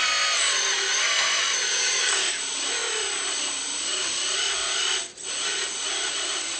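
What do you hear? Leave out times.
Hydraulic pump of a Huina 336 (Kabolite K336) 1/16 RC hydraulic excavator whining as the boom, arm and bucket are worked.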